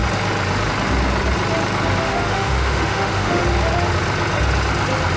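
Heavy truck engines running steadily with a low, uneven rumble.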